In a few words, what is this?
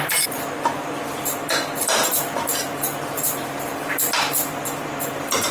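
spatula on pan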